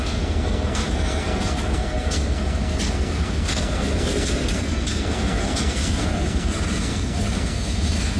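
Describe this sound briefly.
Freight cars of a mixed manifest train rolling past: a steady low rumble of steel wheels on the rails, with repeated clicks and clanks from the wheels and cars.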